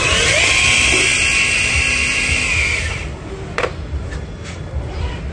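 Electric motor and gearbox of an RC crawler truck whining under throttle, the pitch rising a little about half a second in, then cutting off about halfway through, followed by a single sharp click.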